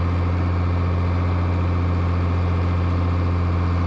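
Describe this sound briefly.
John Deere New Generation tractor engine running steadily under load, pulling a disk harrow across a worked field, a constant low-pitched drone with no change in speed.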